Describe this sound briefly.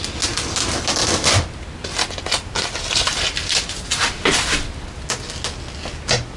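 Masking tape being peeled off the rail of a surfboard from the tack-free epoxy hot coat and bunched up in the hands: an irregular run of crackly tearing and crinkling.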